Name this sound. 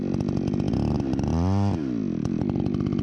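chainsaw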